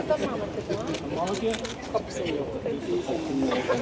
Mechelen, Belgique - Old persons visiting Mechelen
On a quiet Sunday morning, a group of old persons is visiting Mechelen. They are walking in the old cobblestones streets, discussing and laughing about anything. Far away, the OLV-over-de-Dijlekerk bells are ringing.